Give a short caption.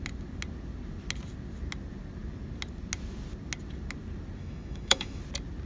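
Small slide switches and push buttons on a Nexys 4 DDR FPGA board being flipped and pressed by a finger.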